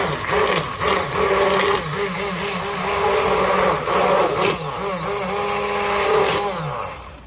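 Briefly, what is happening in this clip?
Hand-held immersion blender running in a pot of warm liquid cream, blending the oil-and-water emulsion, its motor note wavering as it works.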